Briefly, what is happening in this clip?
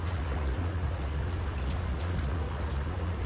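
River water running steadily.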